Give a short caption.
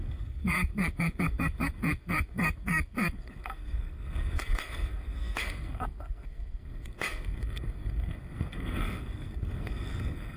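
Loud runs of quick duck quacks, about six to ten quacks per run, four runs in all, the last one slower with fewer quacks. A steady wind noise lies under it.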